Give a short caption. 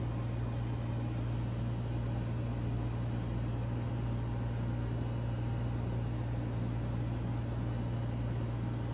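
A steady low mechanical hum, unchanging throughout.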